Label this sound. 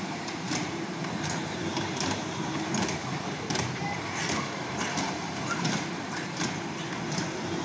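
toy train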